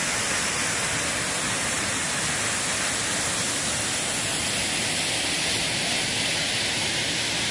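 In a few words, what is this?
waterfall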